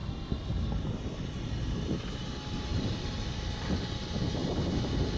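Steady wind rumble buffeting the microphone on the deck of a sailing yacht, with a faint steady hum underneath.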